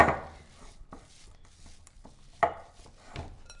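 A spoon stirring thick cookie dough in a glass mixing bowl: scraping, with several sharp knocks of the spoon against the glass, the loudest just after the start and another past halfway.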